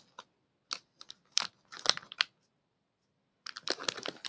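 Plastic packaging of a disposable film camera crinkling and crackling as it is handled, in short irregular bursts, denser near the end.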